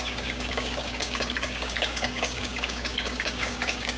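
Pot of water at the boil, bubbling with a dense run of small, irregular pops and crackles.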